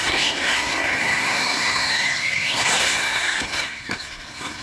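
Battery-powered radio-controlled car driving on asphalt: a steady electric motor whine over tyre rush, rising sharply about three seconds in, then dropping away, with a couple of sharp clicks after it.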